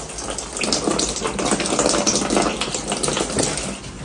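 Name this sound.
draining water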